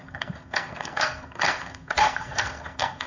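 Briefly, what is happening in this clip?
Plastic magazine of a G3 SAS airsoft electric gun clicking and knocking in the magwell as it is pushed in and tapped by hand: a series of irregular sharp clicks.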